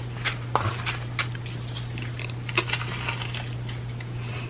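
Small clear plastic bags of resin diamond-painting drills being handled: scattered light clicks and crinkles as the bags are set down and picked up.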